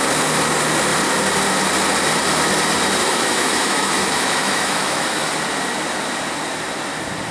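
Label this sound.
diesel train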